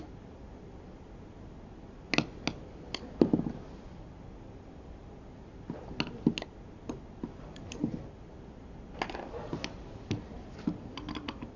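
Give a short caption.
Light metallic clicks, taps and clinks from a Honda RA100E V10 piston, connecting rod and small hand tool being handled and worked apart on a bench.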